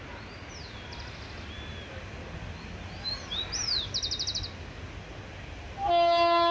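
Birds chirping, with a quick rapid trill about four seconds in, over a steady low background rumble. Near the end the General Motors GT-22 diesel locomotive's horn starts: one loud, steady note of an approaching train.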